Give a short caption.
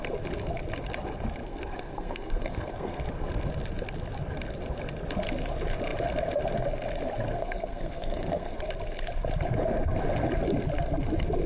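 Underwater sound picked up by a camera held below the surface: water surging and sloshing, with many scattered sharp clicks.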